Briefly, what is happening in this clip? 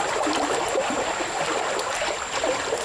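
River water flowing steadily, with splashing as a person bathes and moves about in it.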